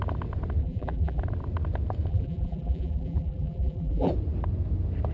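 A golf club strikes a ball off the tee once, a sharp crack about three-quarters of the way through, over a steady low rumble.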